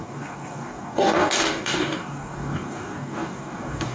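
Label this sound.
cord switch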